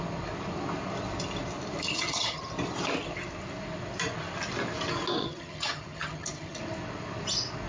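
Ladle stirring thin coconut-milk broth in a stainless steel pot: irregular splashes and sloshing, with light clinks of the ladle against the pot, the loudest a little past halfway.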